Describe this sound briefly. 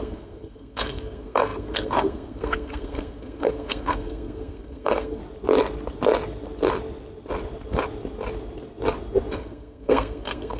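Close-miked chewing and biting of a hand-eaten meal of rice, sambal and petai beans.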